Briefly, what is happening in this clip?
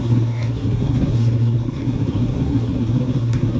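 Dirt bike engines running steadily at low revs inside a concrete culvert, with a few short knocks along the way.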